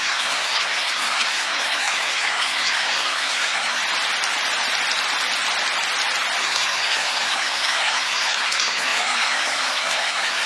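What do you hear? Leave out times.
Steady rain falling, an even hiss with a few separate drops ticking louder now and then.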